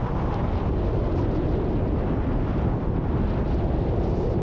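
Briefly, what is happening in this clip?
Steady wind rushing over the microphone of a skier moving downhill at speed, with skis sliding over the snow underneath.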